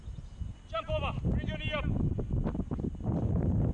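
Short unintelligible shouts about half a second in, followed by low, uneven wind rumble buffeting the microphone.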